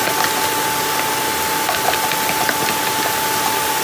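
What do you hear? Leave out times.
Soy curls sizzling quietly in an oiled frying pan on a portable induction cooktop, over the cooktop's steady fan noise and a steady high tone.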